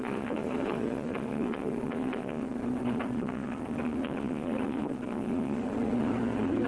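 Steady electrical hum with scattered faint clicks and ticks, from an old videotape recording, with no speech.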